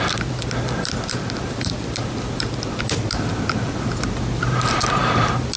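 Small, sharp clicks of a lock pick working the pin stack inside an old brass Ruko padlock under light tension. About ten clicks come at irregular intervals.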